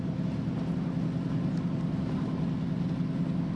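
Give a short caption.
Police patrol boat's engine running steadily at low speed, a deep even hum.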